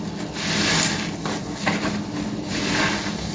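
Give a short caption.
A green sponge soaked in dish-soap suds squeezed and kneaded by hand.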